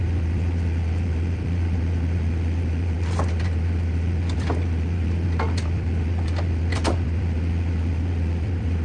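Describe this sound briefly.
Steady low drone of a truck driving, heard from inside the cab, with scattered light jangles and clicks of loose items rattling.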